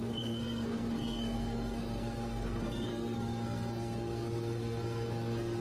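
Hydraulic scrap metal baler's electric motor and hydraulic pump running with a steady hum, with a few short high squeaks.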